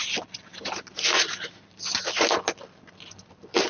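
Sheets of foil-printed patterned paper rustling as they are flipped over by hand. There are about four brief rustles, the loudest with a sharp crackle about two and a half seconds in.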